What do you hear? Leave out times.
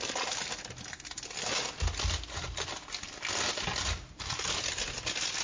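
Clear plastic wrapper crinkling and crackling as a pre-made rolled pie crust is pulled out and unwrapped.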